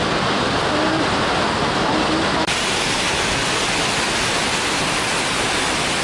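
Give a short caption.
Waterfall: a steady rush of falling water.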